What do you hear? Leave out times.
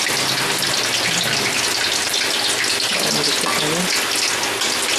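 Battered small mairo fish crackling and sizzling in hot oil in an aluminium wok, with the heat just switched off, while a spatula lifts the fish out.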